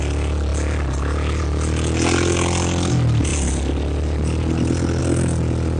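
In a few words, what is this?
ATV engine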